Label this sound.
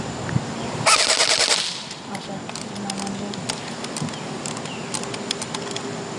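airsoft gun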